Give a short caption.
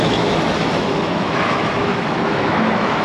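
Steady rushing noise of vehicles passing on a highway bridge.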